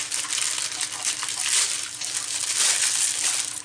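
Parcel packaging rustling and crinkling as it is pulled open by hand, in irregular noisy bursts.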